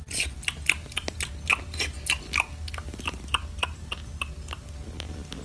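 Crunchy chewing sounds, about four crunches a second, standing in for the toy dogs eating bacon; they thin out near the end.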